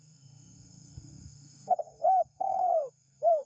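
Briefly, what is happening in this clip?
Spotted dove cooing.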